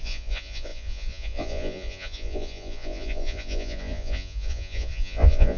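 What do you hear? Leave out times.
Water sound picked up by a camera microphone underwater.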